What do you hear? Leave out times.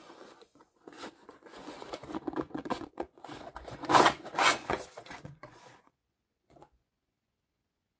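Cardboard toy box being handled and opened by hand.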